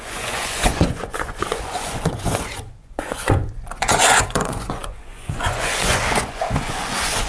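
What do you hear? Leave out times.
Cardboard packaging being opened and unpacked on a table: rubbing and scraping of cardboard flaps and boxes, with several sharp knocks as a small cardboard box and a polystyrene foam packing insert are set down.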